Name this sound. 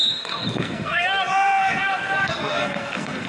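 whistle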